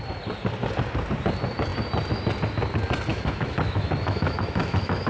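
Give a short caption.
A gaited horse's hooves beating the ground in the rapid, even rhythm of the trocha colombiana gait.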